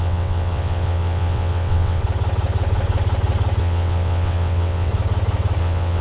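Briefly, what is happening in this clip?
Forklift engine idling steadily, a deep even hum with a faint knock.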